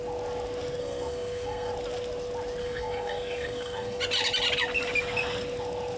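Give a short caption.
Bush birds chirping and calling.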